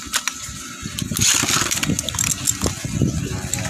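Metal Fight Beyblade being launched with a ripcord launcher, a short zip about one and a half seconds in. The top then lands and spins in the stadium dish, with scattered clicks.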